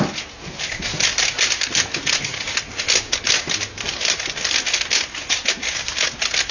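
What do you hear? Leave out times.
Rubik's cube being turned rapidly by hand: dense, irregular clicking and clattering of the plastic layers, in quick flurries with short pauses.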